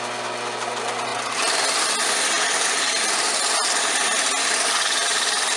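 Stationary belt sander running with a steady motor hum. About one and a half seconds in, a wooden board is pressed against the moving abrasive belt, and a louder, steady sanding noise takes over as the wood is slid back and forth along the table.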